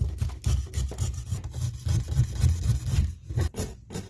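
A knife scraping and cutting along the edge of a fiberglass-and-resin-coated wooden paddle blade, trimming off the stiff overhanging cloth: quick, irregular rasping strokes that thin out after about three seconds.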